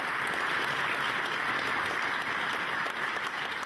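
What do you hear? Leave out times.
Audience applauding at the close of a speech.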